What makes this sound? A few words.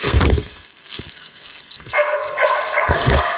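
dog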